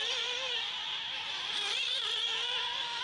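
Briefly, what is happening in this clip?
Several nitro RC buggy engines running at high revs together, their pitches rising and falling over and over as the buggies accelerate and brake around the track.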